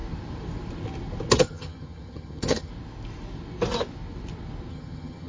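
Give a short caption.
A few sharp clicks and knocks inside a van cab with the engine off.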